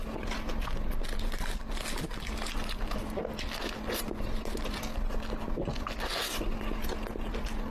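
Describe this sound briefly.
Close-miked eating sounds of chewy squid being bitten and chewed: wet chewing, lip smacks and dense irregular sticky clicks, over a steady low hum.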